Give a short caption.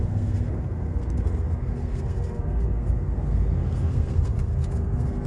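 An engine running steadily: a low rumble under a constant hum.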